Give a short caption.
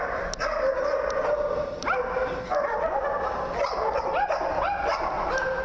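Many small dogs barking and yipping at once, a dense, steady chorus of overlapping barks.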